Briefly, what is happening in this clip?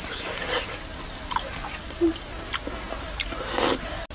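Steady high-pitched insect chorus, with a few sharp clicks and knocks scattered through it.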